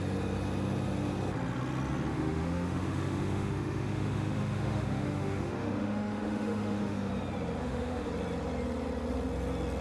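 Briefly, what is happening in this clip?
Heavy diesel engines of a wheel loader and dump trucks working, running continuously with the pitch rising and falling as the machines rev under load.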